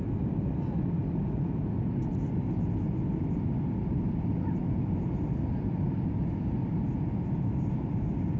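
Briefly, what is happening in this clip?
Steady cabin noise inside a Boeing 737-900ER in flight: an even, loud rush of airflow and drone from its CFM56-7B turbofans, heaviest in the low end, unchanging throughout.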